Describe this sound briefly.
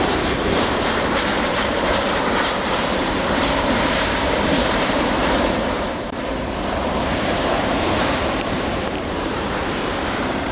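The Airbus A350-900's Rolls-Royce Trent XWB jet engines during the landing rollout after touchdown.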